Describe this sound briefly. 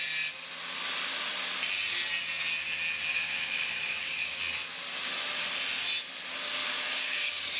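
Angle grinder grinding steel angle iron: a continuous harsh grinding hiss over the motor's steady whine. The motor pitch sags and recovers as the disc is pressed into the metal, and the sound dips briefly several times when it is eased off the work.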